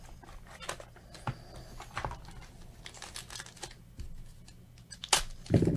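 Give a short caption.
Foil-wrapped trading-card pack handled with gloved hands: faint crinkling and scattered clicks of the foil as it is lifted out of its box and torn open.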